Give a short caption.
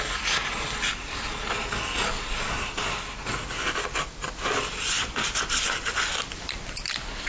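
Coloured pencil scratching and rubbing across a painted surface in irregular strokes.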